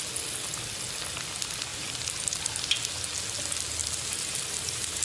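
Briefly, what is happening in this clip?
Aloo laccha pakoras, shredded potato in gram-flour batter, deep-frying in hot oil: a steady sizzle with scattered crackles and a few sharper pops.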